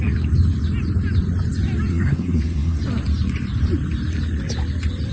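Outdoor rural ambience: a steady low rumble with a few faint, short chirps and a thin, steady high whine above it.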